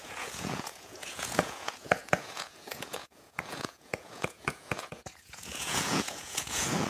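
Biting and chewing fluffy white snowflake ice: a quick run of sharp, crisp crunches in the middle, with softer crunching near the start and end.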